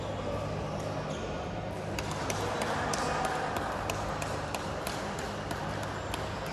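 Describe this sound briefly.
Busy indoor badminton hall: many overlapping voices chatter across the hall, punctuated by frequent sharp clicks of rackets hitting shuttlecocks and shoes on the court floor, over a steady low hum.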